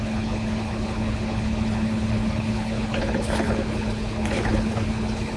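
Steady low mechanical hum, with a few faint clicks about two and a half to four and a half seconds in.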